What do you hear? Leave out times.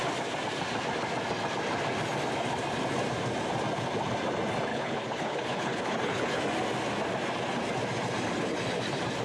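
Freight train of open wagons rolling past at close range: a steady, loud noise of steel wheels on rails, with the clatter of the wagons going by.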